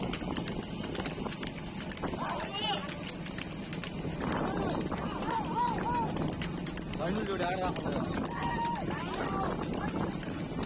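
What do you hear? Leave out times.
A pair of racing bulls pulling a flat-bed cart along a paved road, their hooves clopping, while the men on the cart shout calls at them to drive them on.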